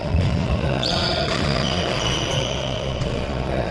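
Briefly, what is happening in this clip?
Badminton doubles rally: sharp racket hits on the shuttlecock and short squeaks of court shoes on the floor, echoing in a large hall.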